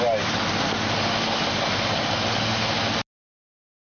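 Twin outboard engines running underway, a steady hum mixed with wind and water rush, with a brief voice just after the start; it cuts off abruptly to silence about three seconds in.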